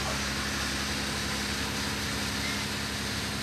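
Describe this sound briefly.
A boat's engine running at a steady speed, a constant low drone that does not change, under a steady rushing noise.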